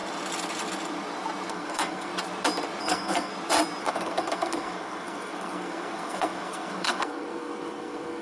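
Light metallic clinks and knocks as steel plate pieces and a stainless mesh basket are handled and set down on a perforated steel welding table: about eight sharp hits between one and seven seconds in, over a faint steady hum.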